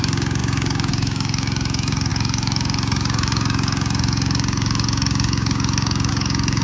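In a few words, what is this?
excavator engine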